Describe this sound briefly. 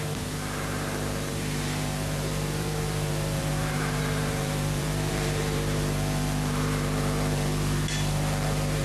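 Steady electrical mains hum, a low buzz with a stack of steady overtones.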